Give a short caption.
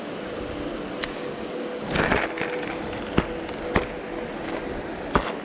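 Steady rush of a shallow river running over stones, with a handful of sharp clicks and knocks from the angler handling gear on the pebbles, the last ones as a clear plastic lure box is brought out and opened.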